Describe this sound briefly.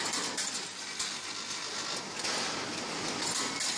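Automatic noodle packing machine running, with a continuous irregular clatter and clicking of its moving metal parts.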